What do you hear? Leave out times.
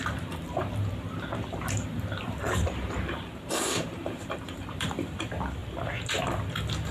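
Close-up eating sounds: wet chewing and smacking of soft penne pasta and paneer momos.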